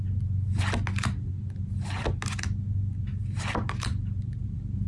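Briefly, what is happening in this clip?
Tarot cards being flipped and laid down one at a time.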